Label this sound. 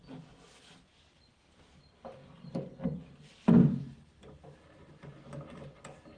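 power tool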